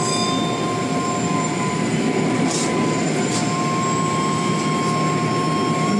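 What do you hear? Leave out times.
Automatic car wash machinery running: a steady mechanical whine over continuous rushing noise.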